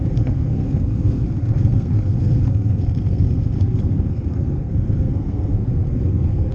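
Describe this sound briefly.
Steady low rumble and wind noise on a bicycle-mounted GoPro's microphone while riding over pavement, with scattered small clicks and rattles from the bike.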